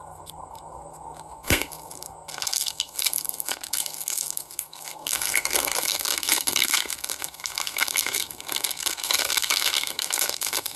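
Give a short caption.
Soft slime being squeezed and stretched by hand, making dense runs of small sticky crackles and pops.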